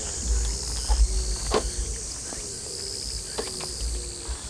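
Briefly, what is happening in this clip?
Steady high-pitched chorus of summer insects chirring, with a few faint clicks.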